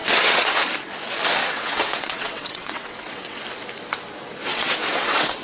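Footsteps crunching on dry fallen leaves and twigs in uneven bursts, with a few sharp snaps of twigs and a quieter stretch in the middle.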